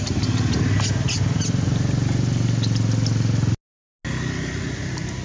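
A low, steady motor rumble, like a vehicle engine running, with a few faint clicks about a second in; the sound cuts out completely for about half a second a little past the middle.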